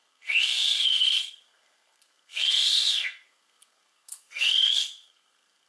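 Three loud whistle blasts, each about a second long: a breathy tone that rises quickly to a steady high pitch, the second one dropping away at its end. They are blown at a sound level meter to test its maximum reading.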